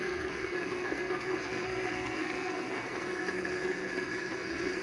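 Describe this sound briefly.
Almond Cow milk maker's motor running steadily as it blends cashews and water into milk.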